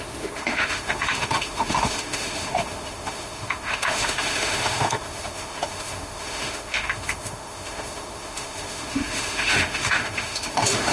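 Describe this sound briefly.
Scattered clinks, knocks and rustles of metal camp cookware being handled: pots and lids set down and moved and a canteen and cup handled.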